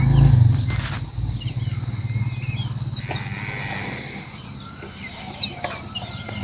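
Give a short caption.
A flock of hens foraging on gravel: scattered clucks and pecking clicks, with many short high chirps.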